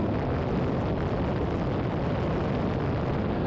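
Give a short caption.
Sport motorcycle held at steady high speed on the highway: a loud, even engine drone under a thick rushing noise.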